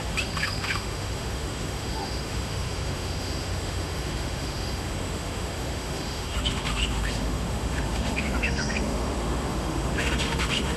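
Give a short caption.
Bulbuls calling.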